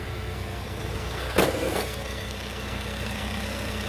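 2018 Kia Stinger's 2.0-litre turbocharged four-cylinder engine starting about one and a half seconds in, with a brief loud flare, then settling into a steady idle.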